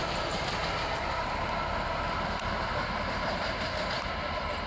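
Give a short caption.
Diesel locomotives passing at close range.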